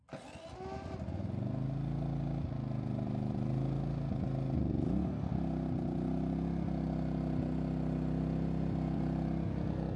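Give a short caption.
Genmax GM4600iAEFIC inverter generator's 159cc four-stroke fuel-injected engine starting on the electric push-button start.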